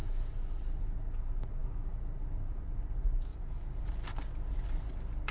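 Car running at low speed as it pulls slowly away, a steady low rumble heard from inside the cabin, with a few faint clicks.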